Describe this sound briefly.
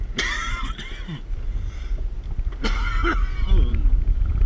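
Low, steady rumble of a vehicle driving over a dirt road, heard from inside the cabin.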